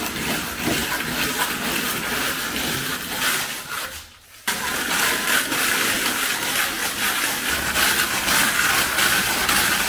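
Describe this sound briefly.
A hand float rubbing over freshly applied textured thin-coat render, a steady gritty scraping as the render is worked to its finish.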